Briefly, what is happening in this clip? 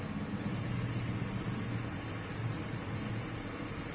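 Steady, high, pulsing trill of crickets throughout.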